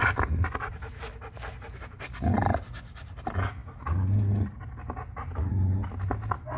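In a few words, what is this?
wolfdog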